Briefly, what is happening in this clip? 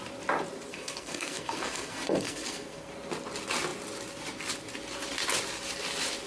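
Plastic shrink-wrap crinkling and tearing as it is cut and pulled off a cardboard product box, with irregular clicks and rustles from handling the box.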